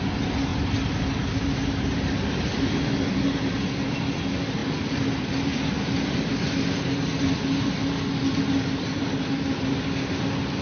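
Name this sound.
freight train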